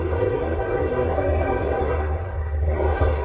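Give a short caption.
A diesel locomotive's multi-chime air horn sounds a series of long and short blasts as the train approaches, over the low rumble of the engine.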